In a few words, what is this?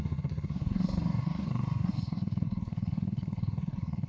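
race car engine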